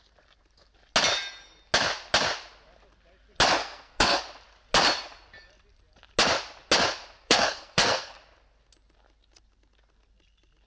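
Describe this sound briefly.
Pistol shots fired in quick pairs and short strings, about two dozen in all.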